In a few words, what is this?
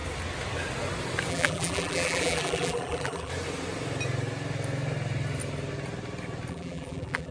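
engine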